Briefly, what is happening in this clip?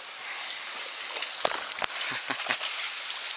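A steady rush of flowing water.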